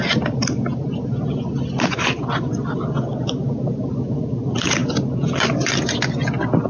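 Fingers handling a small plush toy and rubbing its printed care tag: faint scratchy rustles and crinkles with scattered sharp clicks, the sharpest about one and a half seconds in and a cluster of them past the middle.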